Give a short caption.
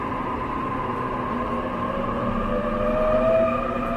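E531-series electric train heard from inside the passenger car, accelerating: the traction motors and inverter whine in tones that climb steadily in pitch over the rumble of the wheels on the rails.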